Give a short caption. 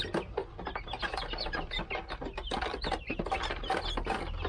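Young Golden Laced Polish chickens pecking and scratching at gravelly ground, a dense irregular patter of quick taps and clicks, with the birds' clucking calls mixed in.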